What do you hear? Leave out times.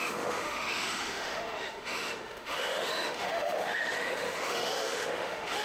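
Traxxas MAXX RC monster truck's brushless electric motor and drivetrain whining as it launches and runs on concrete, the pitch rising and falling with the throttle in several swells, with tyre noise on the cement.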